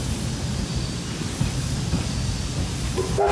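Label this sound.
steam train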